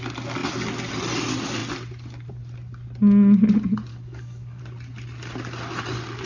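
Gift-wrapping paper being torn and crumpled as a present is unwrapped, rustling in spells at the start and again near the end. A short hummed voice sound breaks in about halfway through.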